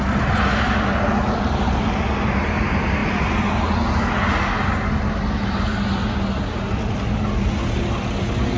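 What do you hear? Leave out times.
Caterpillar 313C hydraulic excavator's diesel engine running steadily while it digs and swings, with a hiss that comes and goes over the hum.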